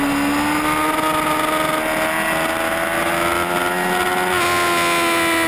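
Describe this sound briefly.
Yamaha R1's inline-four engine pulling hard on track, heard onboard.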